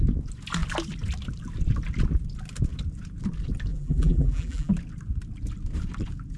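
Wind buffeting the microphone with water sloshing against a small boat, and scattered sharp knocks and clicks throughout, the sharpest about two and four and a half seconds in.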